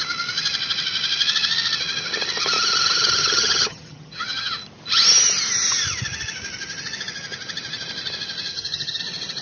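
Whine of an FMS FCX24 Lemur 1:24-scale RC crawler's electric motor and gearing as it drives up a rock, the pitch rising and falling with the throttle. It drops away for about a second near the middle, then comes back with a rising and falling whine.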